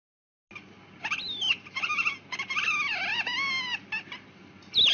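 About a second of silence, then a small animal's high-pitched squeaking calls that slide up and down in pitch, with one short, louder squeal about four and a half seconds in.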